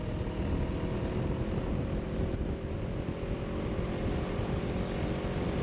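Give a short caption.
Twin Honda engines of a Prokart racing kart running hard under load, heard onboard with wind buffeting the microphone.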